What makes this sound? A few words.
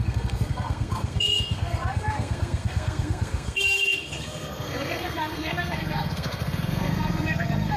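motorcycle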